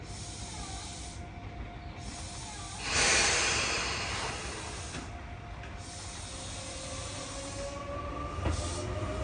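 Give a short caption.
Tobu 20050 series electric train standing at the platform with a steady electrical hum.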